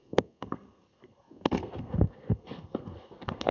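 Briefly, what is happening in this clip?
Irregular knocks, taps and rustling from a phone being handled and moved around close to the microphone.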